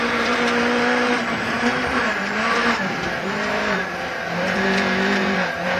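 VW Golf GTI rally car's engine running hard, heard from inside the cabin, its pitch dipping and climbing again several times.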